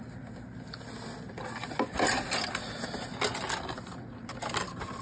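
Hands handling and turning over a small cardboard model-kit box: light rustling and scraping of the card, with a couple of sharp taps about one and a half seconds in.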